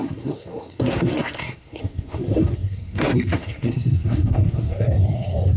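Wet leafy vegetables being handled over a basin of water, with splashes and a few sharp knocks, under talking voices.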